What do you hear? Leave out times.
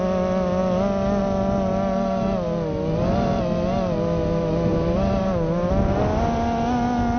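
Brushless motors and propellers of a 5-inch FPV racing quadcopter, heard through its onboard camera, whining continuously with the pitch rising and falling as the throttle changes.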